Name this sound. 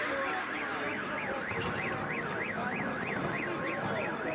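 car alarm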